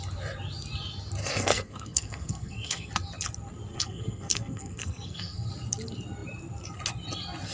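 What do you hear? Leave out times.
Eating rice by hand from a stainless steel plate: fingers mixing and scooping rice against the metal, with wet chewing and mouth clicks.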